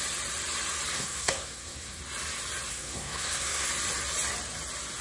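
Pea sprouts sizzling and frying in a steel wok over high heat while a wooden spatula stirs them, a steady frying hiss. There is one sharp click about one and a half seconds in.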